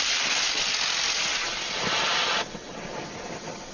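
Pyrogiochi Slimer, a small Category 1 ground-spinner firework, hissing loudly as it burns and sprays sparks across the paving. About two and a half seconds in, the hiss drops sharply to a quieter hiss.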